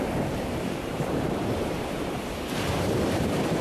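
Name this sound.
wind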